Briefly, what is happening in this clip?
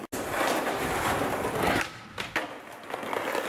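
Skateboard wheels rolling over rough asphalt and paving stones, with sharp clacks of the board popping and landing. It comes in several short stretches that cut off abruptly.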